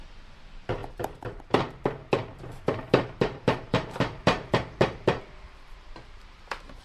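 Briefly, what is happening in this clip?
Bell peppers being chopped on a wooden cutting board with a wavy crinkle-cut blade. The blade knocks on the board in runs of quick strokes, with short pauses between the runs.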